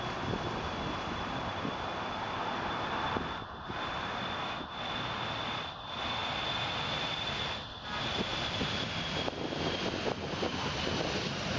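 Boeing 737-400's CFM56 turbofan engines running: a loud steady rushing noise with a high, even whine that fades about ten seconds in.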